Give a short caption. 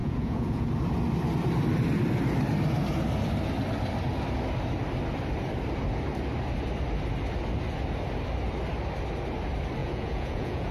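Freight train passing close by.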